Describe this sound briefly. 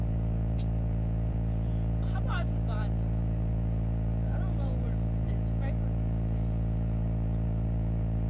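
A loud, steady low drone with even overtones, like a car engine running at a constant speed picked up through the car's body.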